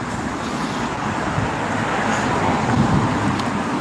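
Road traffic: cars driving past on the road, their tyre and engine noise swelling to a peak about three seconds in as a car goes by.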